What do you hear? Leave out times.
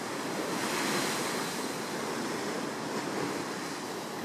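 Sea surf washing and surging in the rock chasms below, a steady roar of water that swells louder several times.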